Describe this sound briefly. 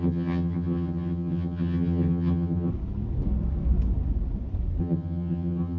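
A car driving through rain-flooded streets, heard from inside the cabin: a steady low engine and road rumble with the engine note rising and falling.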